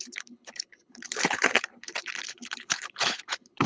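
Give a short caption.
2016 Donruss Optic baseball cards being handled, flipped through and set down on a tabletop.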